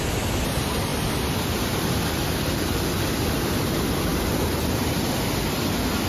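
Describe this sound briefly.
Fast-flowing muddy stream rushing through a stone channel, with water gushing from a culvert outlet: a steady, loud rush of water.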